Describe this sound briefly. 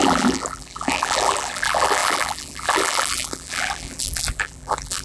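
Hooked carp splashing at the water surface as it is pulled out on the line.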